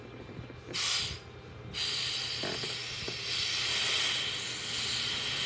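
Can of AC refrigerant gas sprayed onto an air-conditioner thermostat: a short hiss about a second in, then a longer steady hiss of about four seconds. The gas chills the thermostat so that it trips.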